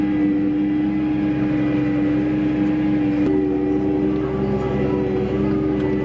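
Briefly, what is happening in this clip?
Case IH Maxxum 140 tractor's diesel engine running steadily with a strong droning tone.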